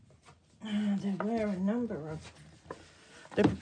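Mostly a woman speaking, from about a second in, with a pause and more talk near the end. A few faint paper-handling clicks come before the speech.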